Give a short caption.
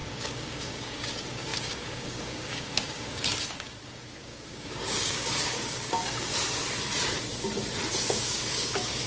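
Chunks of meat sizzling as they fry in a stainless steel pot, turned with a wooden spatula that scrapes and clicks against the pot.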